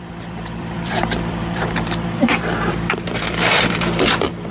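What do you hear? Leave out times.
A steady low hum with scattered clicks, knocks and scrapes.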